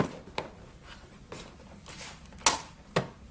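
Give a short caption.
Irregular clicks and knocks of a choke cable being worked into the plastic dash of an Arctic Cat snowmobile by hand.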